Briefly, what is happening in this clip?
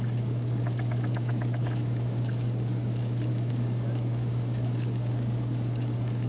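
A steady low hum throughout.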